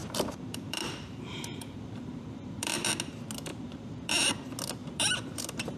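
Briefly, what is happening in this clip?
Metal hand-tool clicks and taps, irregular and in quick runs, as Allen keys loosen the pinch bolts on a motorcycle's fork triple clamps.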